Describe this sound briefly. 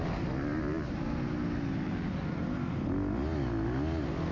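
Four-stroke single-cylinder engine of a 2023 KTM 250 SX-F motocross bike at racing pace, revving up and falling back over and over as the rider goes through the gears and rolls off the throttle.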